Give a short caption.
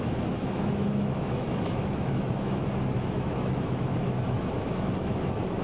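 Car cruising at motorway speed, heard from inside the cabin: a steady engine drone over tyre and road noise.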